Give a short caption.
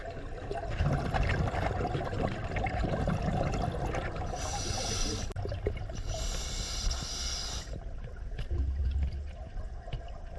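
Scuba diver breathing through an open-circuit regulator underwater.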